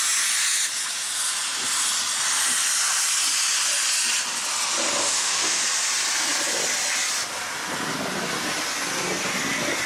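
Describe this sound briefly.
Steam locomotive standing in steam with a quiet steady hiss and a low hum.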